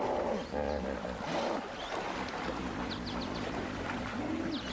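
A large wild animal's low grunting calls, with short high bird chirps about three seconds in and again near the end.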